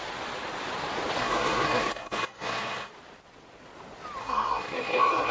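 Surf: a wave rushes up over the sand, swelling, cuts off briefly and washes back. Near the end, short high chirping calls repeat over a steady held tone.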